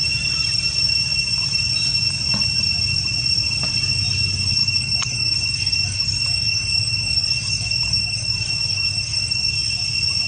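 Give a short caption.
Insects droning in an unbroken, steady high-pitched chorus at one pitch, over a low rumble.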